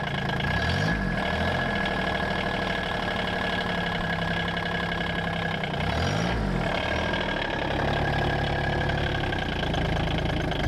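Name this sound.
utility vehicle engine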